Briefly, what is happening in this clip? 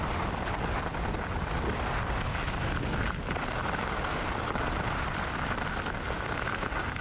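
Wind buffeting a GoPro Hero8 Black's microphone, with skis scraping over groomed, hard-packed snow during a fast downhill run: a steady, loud rush of noise with a deep rumble underneath.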